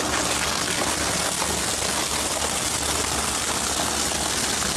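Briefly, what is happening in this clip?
Industrial shredders grinding material in successive clips, with abrupt cuts between them.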